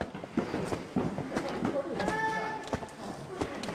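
Footsteps on stone steps as a group climbs a stairway, with people's voices and one short, high-pitched voice call a little past halfway.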